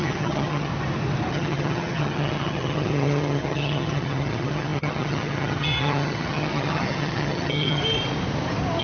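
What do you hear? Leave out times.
Dense scooter and motorcycle traffic passing close by, a steady mix of small engines running.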